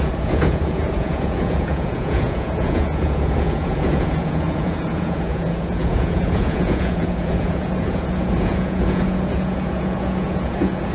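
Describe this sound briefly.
Inside a Scania L94UB bus, its rear-mounted nine-litre five-cylinder diesel runs under way with road noise, heard from the back seats.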